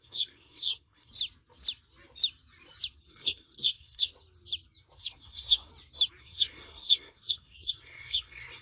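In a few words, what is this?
chick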